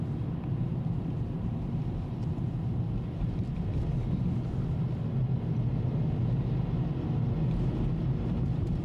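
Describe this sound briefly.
Car engine and tyre noise from a moving car, a steady low drone. Its engine note falls as the car slows.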